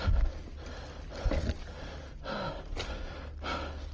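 A mountain biker's heavy, laboured breathing, loud panting breaths about once a second, over a steady low rumble.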